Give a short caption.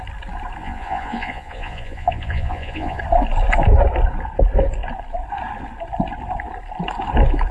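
Muffled underwater sound of water moving and gurgling around a submerged action camera, swelling and fading unevenly. There are a few dull low thumps.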